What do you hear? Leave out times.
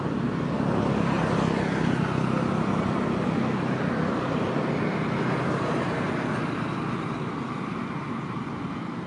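A motor vehicle passing by.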